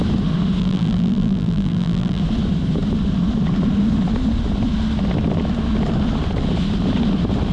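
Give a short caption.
Mountain bike's knobby tyres rolling over a sandy dirt track, a steady low drone, with wind buffeting the microphone.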